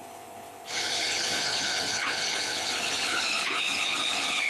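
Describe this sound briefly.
Electric screw gun driving a screw through a metal plate into a wooden chair-seat frame.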